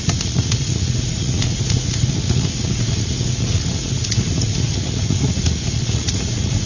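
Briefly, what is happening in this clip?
Damp firewood burning in a fireplace: a steady high hiss as moisture steams out of the logs, with scattered sharp crackles and pops throughout.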